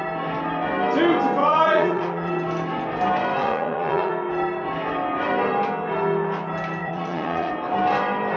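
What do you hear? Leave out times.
Church bells rung in changes: a steady stream of strokes falling in repeating descending runs.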